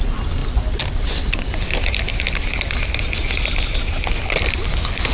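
Shimano Sienna 1000 FG spinning reel and line being handled by hand: a sharp click about half a second in, a run of small ticks after it, and another short click near the end.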